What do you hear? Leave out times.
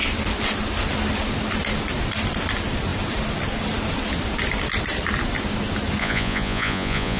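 Plastic dolls being handled and set down.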